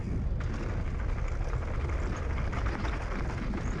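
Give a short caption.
Steady, loud rumbling noise of a vehicle in motion, going on without a break.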